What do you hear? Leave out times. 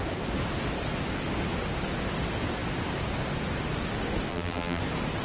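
River whitewater rapids rushing steadily and loudly, heard up close from a kayak in the current.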